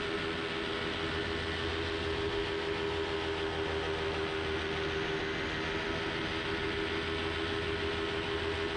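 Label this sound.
aircraft propeller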